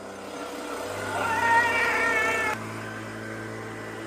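Handheld leaf blower running with a steady hum. About a second in, a wavering high squeal joins it and is the loudest part; both cut off abruptly about two and a half seconds in, leaving a quieter steady hum.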